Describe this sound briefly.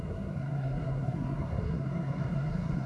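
Approaching Norfolk Southern diesel freight locomotives, their engines making a steady low drone that grows louder as the train nears.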